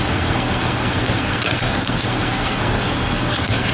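Trading cards being handled and flipped through, giving a few short light clicks and taps, two about a third of the way in and two more near the end, over a low steady hum.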